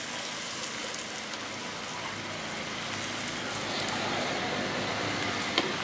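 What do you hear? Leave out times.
Raw mutton pieces sizzling as they fry in oil in a clay pot, stirred with a steel ladle that scrapes and knocks against the pot several times.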